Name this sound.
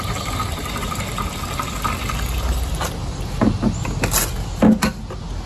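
fuel pouring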